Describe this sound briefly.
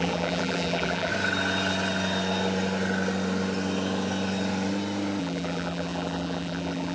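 Kubota DC-105X combine harvester's diesel engine running steadily, with a deep even hum, as the machine travels on its tracks.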